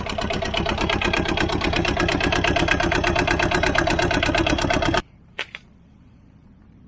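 The Aixam Mega Multitruck's small diesel engine idling with a fast, even clatter. It cuts off suddenly about five seconds in, followed by two short clicks over a faint low hum.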